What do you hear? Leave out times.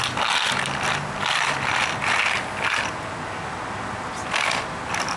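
Plastic wheels of toy quad roller skates rattling over rough asphalt in short, irregular bursts as a small child shuffles forward step by step.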